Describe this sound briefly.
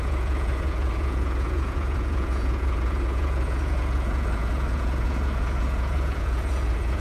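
Fiat Fiatagri 80-90 DT tractor's diesel engine, heard from inside the cab. It runs steadily at low revs.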